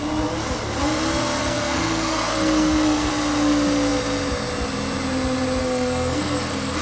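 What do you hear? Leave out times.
Cordless drill running under load, its bit boring a hole through the pickup's sheet-metal hood. A steady motor whine, wavering slightly in pitch, over the hiss of the bit cutting metal.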